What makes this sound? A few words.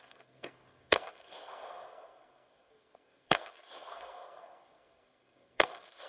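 pistol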